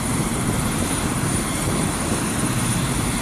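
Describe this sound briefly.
MQ-8C Fire Scout unmanned helicopter running with its rotors turning: a steady turbine and rotor noise with a high whine held throughout.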